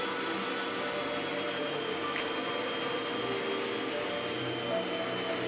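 A steady machine whir with a broad hiss, unbroken, of the kind made by a workshop sander or vacuum. The high part of the hiss drops away near the end.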